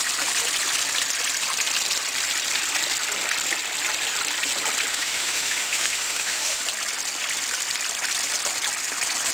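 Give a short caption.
Water gushing steadily from a PVC pipe and from the cracked base of a barrel and splashing into a fish pool. This is a pump-fed improvised cascade that aerates the water.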